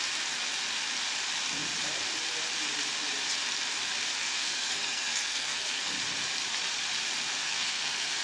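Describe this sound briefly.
Tomato sauce and oil sizzling steadily in a cooking pot.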